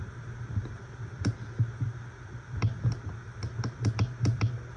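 Keypad buttons on a Jensen JEP-750 emergency weather radio clicking as they are pressed, about a dozen irregular presses while stepping through the radio's setup.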